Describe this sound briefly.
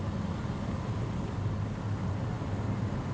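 A car's engine and tyres heard from inside the cabin while driving, a steady low rumble.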